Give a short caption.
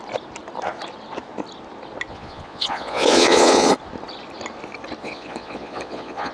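A person slurping spicy chewy jjolmyeon noodles, with two loud slurps.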